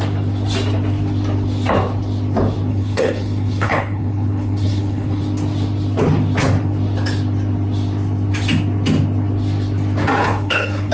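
Kitchen clatter: scattered knocks and clinks of dishes and a cupboard being handled, over a steady low hum.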